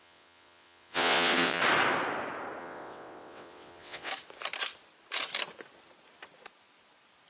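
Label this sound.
rifle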